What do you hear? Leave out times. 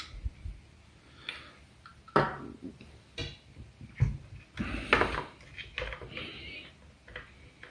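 Plastic parts of a Nerf Rival Roundhouse blaster being handled and pressed into its shell: scattered light clicks and knocks.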